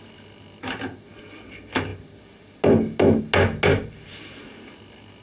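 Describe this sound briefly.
Raw eggs being cracked open and dropped into sneakers.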